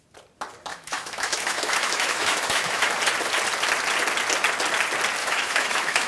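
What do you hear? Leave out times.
Audience applause.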